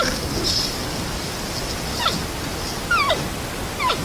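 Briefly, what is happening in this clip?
Giant pandas calling: about six short, high calls that bend up and down in pitch.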